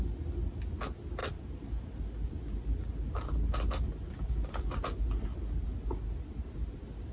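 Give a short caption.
A speedcube-style twisty puzzle being turned by hand: faint, irregular plastic clicks and clacks, coming in quick clusters with short pauses between them.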